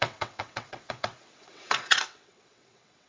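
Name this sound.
ink pad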